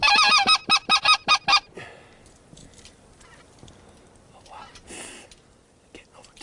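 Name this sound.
goose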